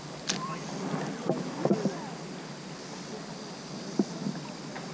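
A few sharp clicks and knocks, four or five in all, over a faint steady hiss of flowing river water.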